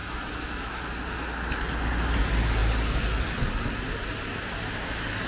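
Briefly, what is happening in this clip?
Road traffic on a wet street.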